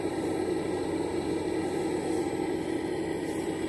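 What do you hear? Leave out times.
Radio-controlled scale Kobelco SK200 hydraulic excavator running, a steady mechanical hum that holds one pitch throughout while the machine works its boom and bucket.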